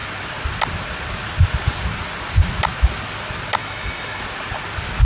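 Four sharp computer mouse clicks at uneven intervals, over faint room hiss with a few soft low thumps between them.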